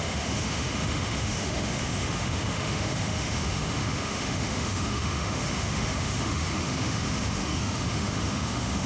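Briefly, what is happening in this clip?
Brush cutter engine running steadily.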